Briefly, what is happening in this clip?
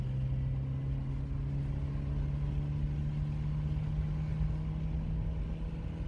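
Volkswagen Santana's four-cylinder engine pulling under acceleration, heard from inside the cabin.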